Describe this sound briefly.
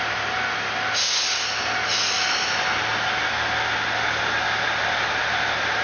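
KiHa 110-series diesel railcar running at the platform, its engine a steady low drone.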